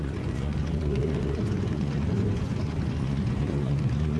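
Lamborghini Diablo V12 engine running at low revs, its pitch wavering slightly as the lowered car creeps forward.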